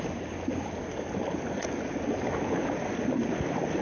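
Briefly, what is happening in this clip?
Small sea waves washing and lapping against shoreline rocks, a steady rushing that swells louder a couple of times.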